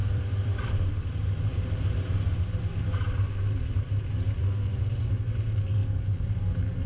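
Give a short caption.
Nissan 200SX engine and road noise heard from inside the cabin on a circuit lap: a heavy, steady low rumble under an engine note that rises and falls repeatedly as the car accelerates and eases off for corners. A few short sharp clicks cut through.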